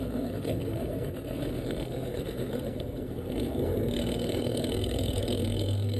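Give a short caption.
Boat engine running steadily, muffled by a waterproof camera case.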